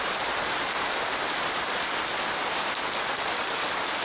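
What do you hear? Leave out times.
Steady rain falling on a surface: an even hiss of many drops, with a few slightly louder drop hits here and there.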